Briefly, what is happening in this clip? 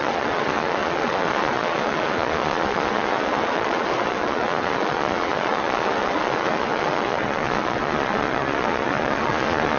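Fast mountain river rushing over whitewater rapids: a steady, unbroken rush of water.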